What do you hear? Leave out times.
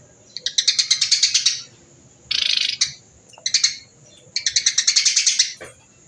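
Eurasian tree sparrow singing 'tembakan rapet': bursts of rapid-fire, tightly packed chattering notes, separated by short pauses.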